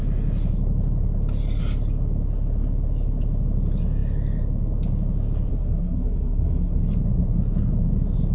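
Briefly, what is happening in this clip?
Steady low engine rumble of an idling car, even throughout, with a few faint ticks.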